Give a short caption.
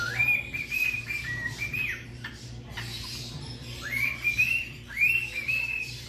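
Cockatiel whistling a learned tune: clear whistled notes stepping up and down in pitch, in two phrases.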